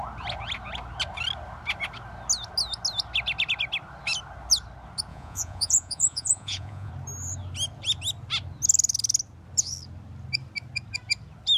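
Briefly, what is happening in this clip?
Asian glossy starling singing: a fast, varied run of sharp whistles, chirps and clicks with short pauses between phrases.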